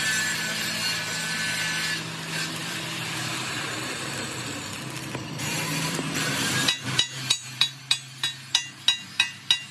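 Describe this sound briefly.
Arc welding on a steel truck axle housing: the arc crackles and hisses steadily.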